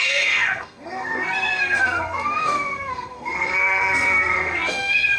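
Two tomcats yowling at each other in an angry standoff before a fight: long, wavering caterwauls that rise and fall in pitch, about three drawn-out calls with short breaks, the voices overlapping at times.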